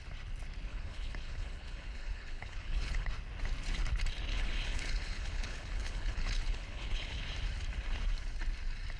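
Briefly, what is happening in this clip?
Downhill mountain bike descending a dirt forest trail at speed: wind rumble on the camera microphone, tyre noise and frequent knocks and rattles of the bike over the rough ground.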